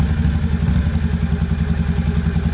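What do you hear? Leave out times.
Can-Am Outlander 570 XMR's V-twin engine idling rough and missing, with a pulsing exhaust beat. It is running on only one cylinder because of a fuel-fouled spark plug.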